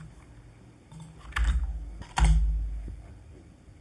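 Computer mouse and keyboard clicks as a command is brought up and run in a terminal: a couple of faint ticks, then two louder clicks with a dull thump about one and a half and two and a half seconds in.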